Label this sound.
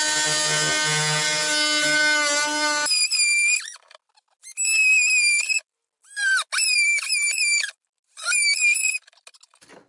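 oscillating tool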